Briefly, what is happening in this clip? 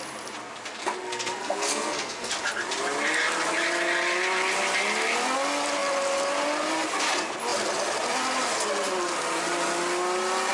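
Nissan RB25DET turbocharged straight-six with twin screamer-pipe wastegates and a 3-inch straight-pipe exhaust, heard from inside the cabin while driving hard, its revs climbing and falling.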